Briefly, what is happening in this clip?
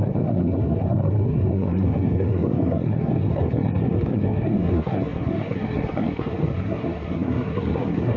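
Electric RC seaplane's motor and propeller running steadily, mixed with heavy wind rumble.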